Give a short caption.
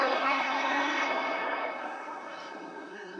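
Approaching train's locomotive horn sounding two long blasts.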